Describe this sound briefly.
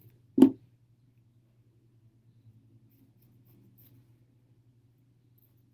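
Scissors snipping through the curly hair at the front of a lace front wig.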